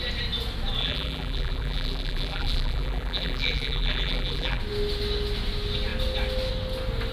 馬祖村, Nangan Township - Small village
Small village
Binaural recordings
Sony PCM D100+ Soundman OKM II